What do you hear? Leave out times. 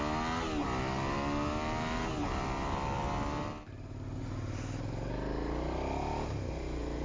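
Suzuki SV650's V-twin engine through a Cobra SC3 full exhaust system. First it is heard approaching, growing louder.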